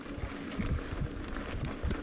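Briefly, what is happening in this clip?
A mountain bike ridden over a rough trail, rattling and knocking irregularly as it bumps over the ground, with wind buffeting the microphone.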